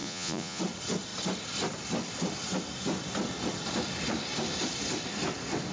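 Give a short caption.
GWR 7800 Class steam locomotive 7820 Dinmore Manor working a train past.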